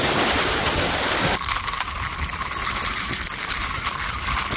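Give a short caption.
Homemade toy beach buggy driving on its two small DC motors: a steady thin motor whine over rolling and rattling noise.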